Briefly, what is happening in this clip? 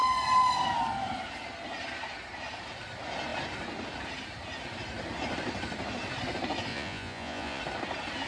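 Durgiana Express at speed.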